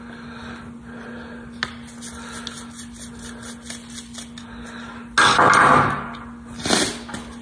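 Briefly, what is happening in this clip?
Small metal parts of a hose reel motor's end cap being handled and unscrewed with a hand screwdriver.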